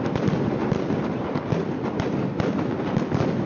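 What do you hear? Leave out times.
Mascletà firecrackers and salute shells going off in a loud, dense, unbroken barrage, bangs too rapid to count.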